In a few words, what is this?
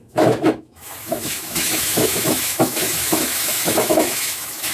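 water tap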